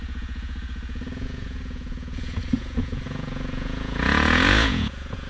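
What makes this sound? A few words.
motorbike engine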